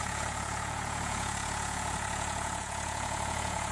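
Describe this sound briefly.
Eicher 485 tractor's three-cylinder diesel engine running steadily as it pulls a rotavator, puddling a flooded paddy field.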